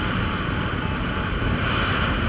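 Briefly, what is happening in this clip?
Wind rushing over an action camera's microphone during a tandem paraglider flight, a steady noise with low buffeting rumble.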